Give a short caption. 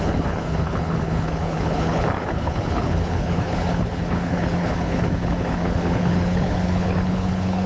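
Motorcycle engine running under way at cruising speed, its note rising and falling gently with the throttle, with wind rushing over the microphone.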